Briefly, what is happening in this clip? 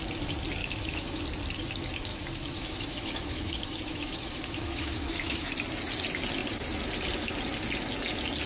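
Chicken kabab pieces sizzling in oil on a large flat iron griddle: a steady hiss with many small crackling pops.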